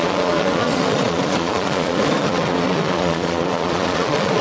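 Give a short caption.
A demolition excavator runs steadily as its hydraulic crusher jaws bite into and break up concrete, a continuous mechanical din with the crunch and clatter of rubble.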